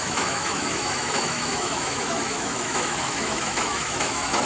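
Bus engine running steadily beside the elephant, a constant hum and hiss with a steady high-pitched whine above it, and one brief tap near the end.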